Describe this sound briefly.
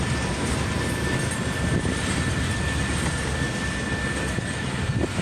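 Freight train of tank cars and covered hoppers rolling past close by: a steady low rumble of wheels on rail, with thin, steady squealing from the wheels over it.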